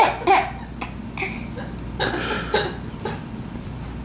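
Baby laughing: a loud run of laughs at the start, then a few short, softer laughs.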